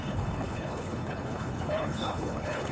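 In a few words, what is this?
car horn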